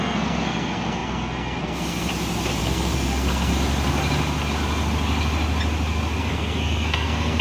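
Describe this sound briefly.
Narrow-gauge NDM6 diesel locomotive idling with a steady low engine hum.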